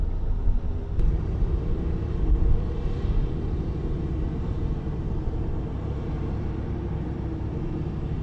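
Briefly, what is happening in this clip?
C-130J Super Hercules turboprop aircraft running on the flight line: a steady low rumble with a steady hum of several pitches.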